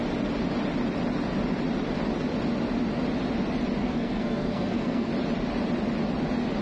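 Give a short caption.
Ship's machinery droning steadily in an enclosed vehicle deck: a low hum with an even hiss above it, with no distinct knocks or changes.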